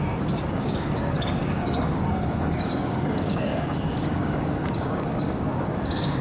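Steady city background noise with a low rumble like distant traffic, and short high chirps repeating again and again over it.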